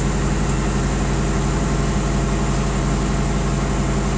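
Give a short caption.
Diesel engines of heavy earthmoving machines (excavators and a wheel loader) running steadily.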